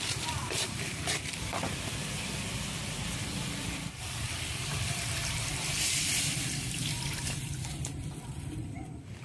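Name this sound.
pouring water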